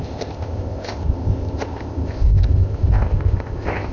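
Footsteps on grass, about one step every 0.7 s, over a low wind rumble on the phone's microphone that grows louder in the second half.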